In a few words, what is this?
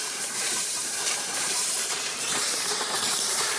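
steam engine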